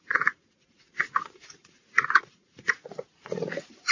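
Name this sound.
capybara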